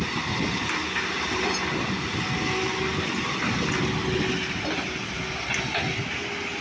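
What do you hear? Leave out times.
Crawler excavator's diesel engine running steadily under load while it digs and loads soil. Bouts of clatter come as earth and rocks drop from the bucket into a steel dump-truck bed.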